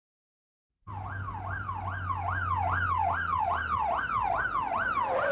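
Police car siren on a fast yelp, rising and falling about two and a half times a second, starting suddenly about half a second in over a low steady hum. Near the end a steady held tone joins it.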